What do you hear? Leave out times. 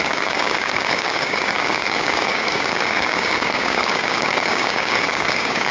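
Steady rain falling, with a dense patter of close drops hitting an umbrella canopy over the microphone.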